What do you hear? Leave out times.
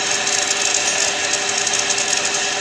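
Stick welding on the steel of an excavator boom.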